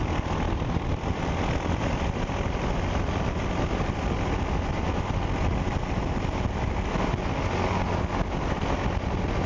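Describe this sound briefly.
Racing kart's engine running at race pace, recorded on board the kart, loud and continuous, its note rising and falling through the corners.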